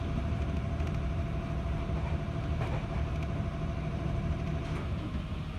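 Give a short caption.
JR 211-series electric train running at speed, heard from inside the carriage.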